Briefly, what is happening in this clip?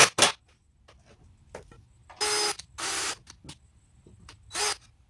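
Cordless drill run in short bursts into a pine board.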